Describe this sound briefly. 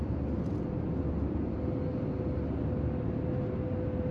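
Steady in-flight cabin noise of an Airbus A320 at cruise: the even rush of airflow and engines, with a steady humming tone running through it.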